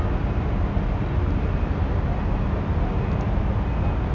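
Steady low rumble of a large container ship and its tugboat's engines passing close by, with a faint hum of steady tones above it.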